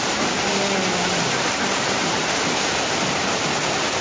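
Heavy tropical downpour: a steady, even hiss of rain pouring onto the street and surroundings.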